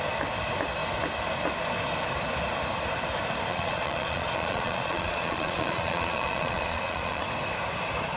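Battered squid pieces deep-frying in a wok of hot oil: a steady, loud sizzle with small crackles and pops, softening a little near the end.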